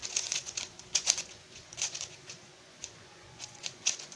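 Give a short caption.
Plastic clicking and clacking of a Xin Lexin stickerless 3x3 speedcube being turned fast during a timed solve, in quick flurries of turns with brief pauses between them.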